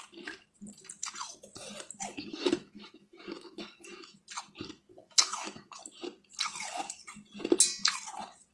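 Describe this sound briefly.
A chunk of ice being bitten and chewed: many irregular sharp crunches and cracks one after another.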